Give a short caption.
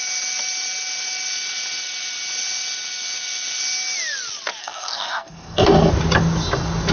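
Small angle grinder running steadily with a high whine while it grinds paint off a steel wire frame, baring the metal for welding.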